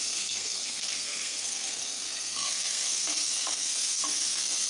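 Freshly added chopped onions sizzling in hot oil in a kadai, a steady frying hiss. From about halfway through come a few short knocks and scrapes as they are stirred around the pan.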